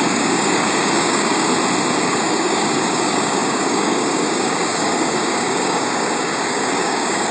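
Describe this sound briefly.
Big storm-surge waves breaking and washing up a sandy beach.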